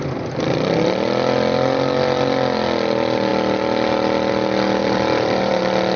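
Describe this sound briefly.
Garden tractor engine running steadily.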